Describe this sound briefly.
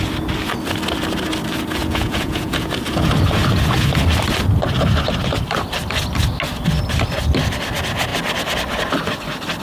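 Detailing brush scrubbing soapy door shuts and a fuel filler recess: rubbing and scratching with small clicks.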